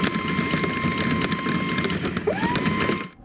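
Electric anchor windlass running galvanised chain over its gypsy: a motor whine that winds up and holds steady over a rapid clatter of chain links. It stops about one and a half seconds in, starts again briefly and cuts off near the end.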